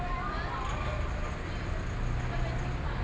Linsen S. Rd., Taipei City - Standing on the roadside
Place at the restaurant entrance, Publicity, Traffic Noise, A group of female students talking voice, Binaural recordings, Sony PCM D50 + Soundman OKM II